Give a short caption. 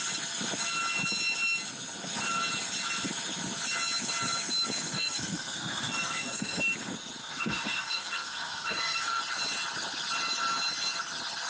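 CNC router spindle running at high speed while its bit cuts into wood, a continuous high-pitched whine with tones that pulse on and off as the cutter moves through the carving.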